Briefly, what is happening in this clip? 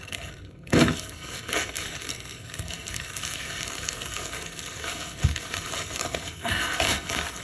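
Plastic bag and packing tape crinkling and rustling as a taped package is handled and cut open with scissors, with a few sharp clicks and knocks along the way.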